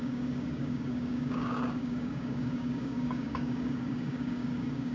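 Steady machine hum, with a short hiss about one and a half seconds in and two light clicks around three and a half seconds.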